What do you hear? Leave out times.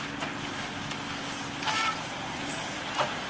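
Capybaras and a mara chewing and tearing bamboo and leafy branches, with a few short crunching snaps, over a steady low hum.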